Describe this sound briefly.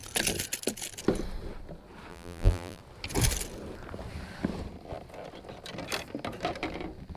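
A just-caught smallmouth bass flopping on the plastic floor of a fishing kayak, with irregular knocks, rattles and clinks of the hooked lure and gear being handled.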